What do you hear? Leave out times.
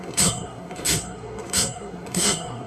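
Electric band-blade sharpener running, its grinding wheel dressing one saw tooth after another.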